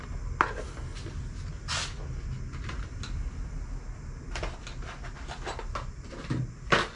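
Handling noise at a workbench: scattered light clicks and knocks of small items being moved and rummaged through, the loudest near the end, over a low steady hum.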